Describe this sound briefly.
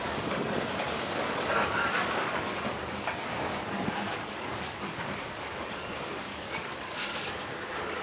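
Freight cars rolling past at close range: the steady rumble and rattle of steel wheels on the rails, with scattered clicks and clanks.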